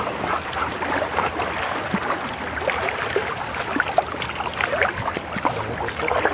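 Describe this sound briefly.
Several dogs scuffling over a stick in shallow river water: splashing, with short dog vocal sounds now and then.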